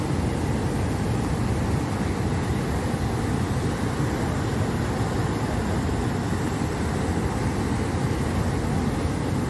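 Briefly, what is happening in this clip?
Floodwater rushing out through the open spillway gates of the Deduru Oya reservoir dam and churning in the stilling basin below: a loud, steady, unbroken rushing.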